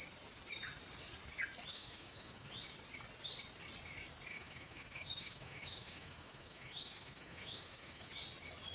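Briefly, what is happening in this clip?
A steady, high-pitched insect chorus, with short chirps scattered through it.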